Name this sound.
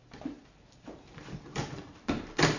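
ride-on toy car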